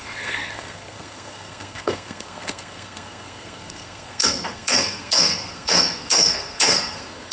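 Hammer tapping a clamp onto the metal pipes of a tent frame: about a dozen sharp, ringing metal strikes, roughly two a second, starting about halfway through. Before that, a single light knock.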